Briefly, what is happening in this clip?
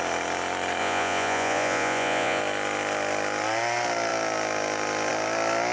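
Stihl chainsaw cutting through a reclaimed barn-wood beam at steady throttle, the chain eased through without forcing.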